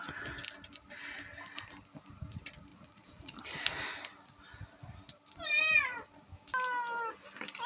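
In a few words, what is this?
cat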